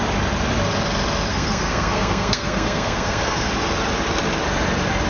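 Steady rumble of passing road traffic mixed with open-air hawker-stall noise, with one sharp click about halfway through.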